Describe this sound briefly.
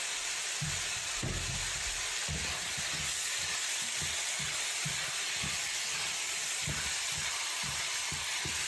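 Ground meat, bell peppers and onions sizzling in a nonstick skillet.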